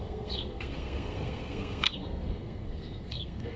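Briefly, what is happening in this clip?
Boeing 737 twin turbofan engines heard overhead as a low, steady rumble that slowly fades as the airliner moves away.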